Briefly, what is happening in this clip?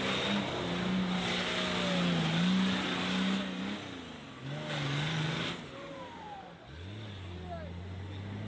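Off-road 4x4's engine revved hard and held at high revs while the truck claws up a deep mud trench.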